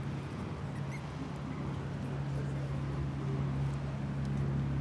Porto, at the bank of Douro river - into a passageway
walking on the promenade. sounds of tourists enjoying the day, having food at the restaurants. walking into a passage under the buildings, passing near a window of a kitchen and a huge vent.
Porto, Portugal, 1 October 2013